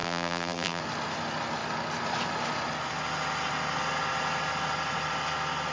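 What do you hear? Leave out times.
Heavy diesel engine of a self-propelled planting rig running steadily, with rapid mechanical clicking and rattling over it in the first part.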